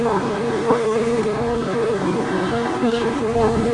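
A loud, steady hum with one constant tone held throughout, over an even background noise.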